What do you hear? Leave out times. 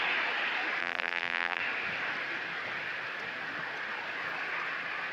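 Gentle sea waves lapping on the beach.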